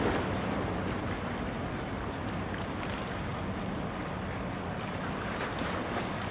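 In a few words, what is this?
ship engine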